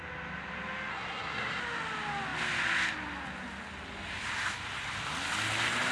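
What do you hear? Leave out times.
Rally-sprint cars, among them Subaru Imprezas with flat-four engines, driven hard one after another, their engines revving up and falling away through gear changes and corners.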